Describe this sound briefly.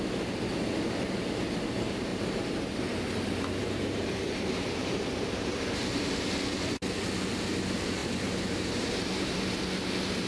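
Jump plane's engine running steadily, a loud, even drone with a low hum, heard from inside the cabin.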